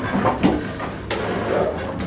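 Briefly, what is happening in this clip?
Pine table segments being shifted and fitted together: wood scraping on wood, with several knocks.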